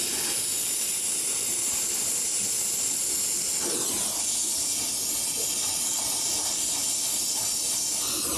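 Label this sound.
cutting torch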